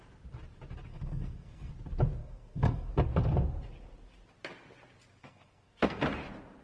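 Equipment cases being loaded into a car's boot: a run of thuds and knocks as they are set down and shifted on the boot floor, with a low rumble of handling in the middle and a sharper, louder knock near the end.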